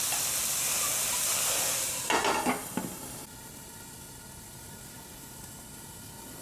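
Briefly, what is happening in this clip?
Chopped onions sizzling in a dry stainless steel pan with no oil, stirred with a spatula, with a few clinks along the way.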